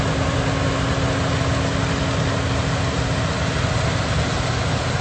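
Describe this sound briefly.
Case IH 2388 combine running steadily under load while harvesting soybeans: a constant low engine drone mixed with the noise of the threshing and separating machinery. It grows slightly fainter as the combine pulls away.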